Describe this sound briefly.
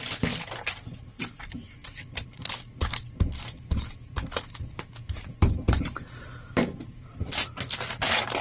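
Paper crafting sounds: a paper cutout and a sheet of brown paper being handled, rustling and crinkling, with a glue stick rubbed across the back of the cutout. Scattered light taps and a few soft thumps on the table.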